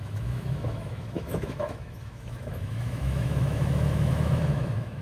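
Off-road 4x4 engine pulling at low speed as the vehicle crawls over rocks, the rumble swelling about three seconds in and easing near the end. A few faint knocks come about one and a half seconds in.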